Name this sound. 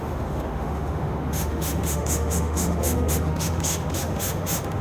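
spray bottle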